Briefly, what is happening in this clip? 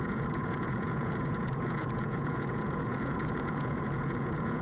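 Motorboat engine running at a steady speed, a constant droning hum with no change in pitch or level.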